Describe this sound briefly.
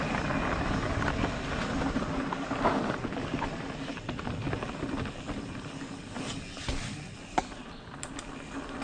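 Mountain bike riding down a dirt singletrack: tyres rolling over dirt and leaf litter and the bike rattling, with a steady low buzz and a few sharp knocks from bumps.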